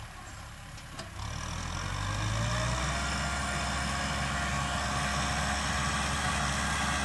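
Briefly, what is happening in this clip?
Kubota M6040 tractor's diesel engine running under load while pulling a disc plough through dry soil.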